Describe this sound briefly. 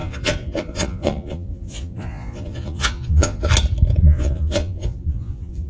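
Metal clicks and clinks of a breaker bar's socket being fitted onto and turned on a truck wheel's lug nuts during their final tightening, scattered irregularly with short pauses between nuts.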